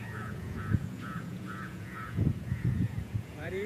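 A bird calling in a run of about six short, evenly spaced calls, about two a second, which stop about halfway through. Low thumps sound underneath.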